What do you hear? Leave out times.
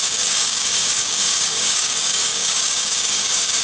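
Smoke being sprayed into the air to fill the shot.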